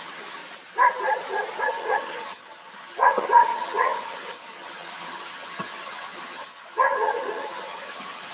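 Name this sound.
animal calls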